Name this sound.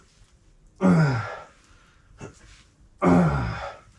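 human grunt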